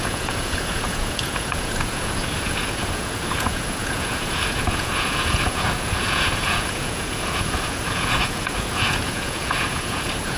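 Rustling and handling noise from a body-worn camera as the angler moves through dry brush and grass with a spinning rod. Sharp small clicks and snaps are scattered through it, over a low steady rumble.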